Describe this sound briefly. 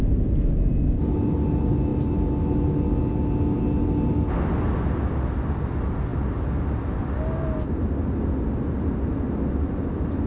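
Airliner cabin noise: the steady, deep rush of jet engines and airflow heard from inside the cabin.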